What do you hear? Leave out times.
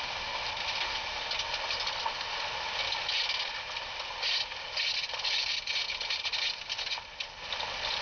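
Off-road vehicle travelling down a rough dirt trail: steady running noise with constant irregular rattling and clattering as it jolts over the bumps.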